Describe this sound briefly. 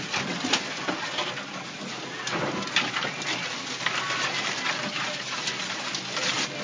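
Water sprays and spatters against the windshield and body of a Geo Tracker as it drives through puddles, heard from inside the cab: a steady wash of spray broken by many sharp splashes.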